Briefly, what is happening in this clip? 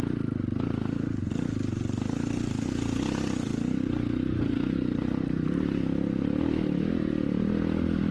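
Honda CRF150L trail bike's single-cylinder four-stroke engine running under load, its pitch rising and falling as the throttle opens and closes. Clattering and scraping of the bike over rough, muddy trail.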